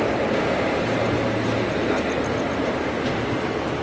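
Steady rumble of a passenger train, an even noise with a low hum under it.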